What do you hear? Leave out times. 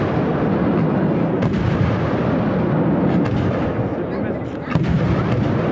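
Aerial firework shells bursting.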